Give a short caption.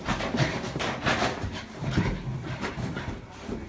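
English Staffordshire bull terrier wrestling and shaking a pillow in rough play.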